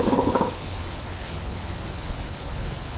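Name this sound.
hookah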